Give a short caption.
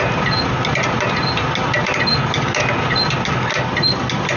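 A metal tool clicking and scraping as it turns the drum-brake adjuster of an Isuzu FRR truck, tightening the brake shoes.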